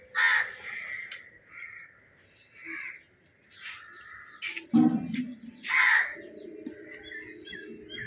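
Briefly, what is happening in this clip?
Crows cawing over and over in short calls.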